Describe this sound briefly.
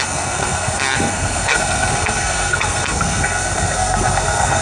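Diesel engines of heavy earthmoving machinery, dump trucks and a bulldozer, running with a steady low rumble.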